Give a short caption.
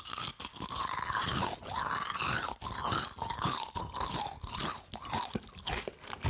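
Close-up crunching and chewing of Takis rolled tortilla chips: many sharp crunches in quick, uneven succession as the hard chips are bitten and chewed.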